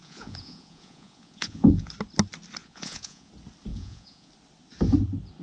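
Handling sounds of unhooking a caught bass and its frog lure in a kayak: scattered clicks, taps and knocks, loudest about one and a half seconds in, with a duller knock near the end.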